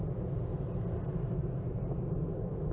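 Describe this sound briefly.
Steady wind rush and buffeting on a bicycle-mounted camera's microphone, mixed with road bike tyre noise on asphalt while riding at speed, with scattered small clicks from road bumps.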